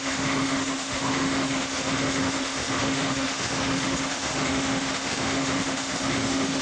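Paper bag machine for shopping bags running at speed: steady mechanical noise from its rollers, cams and shafts over a constant hum.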